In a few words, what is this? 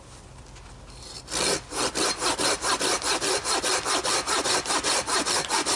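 hand saw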